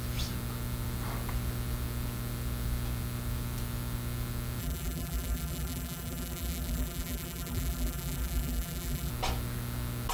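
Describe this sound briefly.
Steady low hum of a classroom, broken by a few short sounds.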